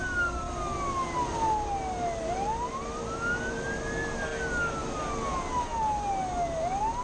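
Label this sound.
siren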